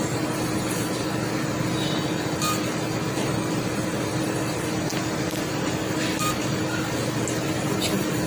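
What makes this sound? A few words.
HIFU machine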